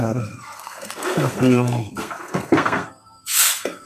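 Voices talking quietly, with a brief hiss a little before the end.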